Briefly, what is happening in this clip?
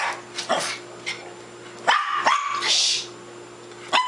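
Five-month-old papillon puppy barking: about seven short, sharp yappy barks, singly and in quick pairs.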